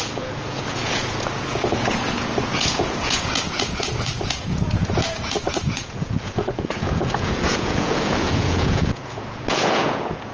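A loose counterweight rattling on a handheld camera steadicam, making irregular clicks and knocks as the camera is carried on the move. A brief louder burst of noise comes about nine and a half seconds in.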